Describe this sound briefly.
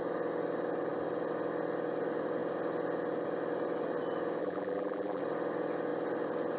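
Drive motor and gearbox of a 1/12 scale radio-controlled DUKW model on a King Kong CA30 6x6 truck chassis, whining steadily.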